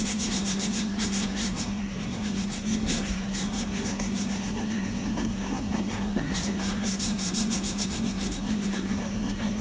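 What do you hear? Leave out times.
Felt-tip sketch pen scribbling quickly back and forth on paper while colouring in a shape: faint rapid scratchy strokes in two spells, over a low steady hum.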